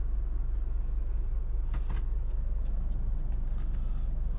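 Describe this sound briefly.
Heavy truck's diesel engine running with a steady low rumble, with scattered light clicks and rattles.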